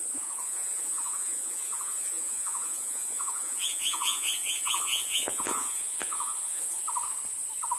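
Small birds calling faintly: one repeats a short note about one and a half times a second, and another gives a quick run of about eight higher notes around the middle, over a steady high-pitched insect buzz. A few sharp clicks near the middle are the loudest sounds.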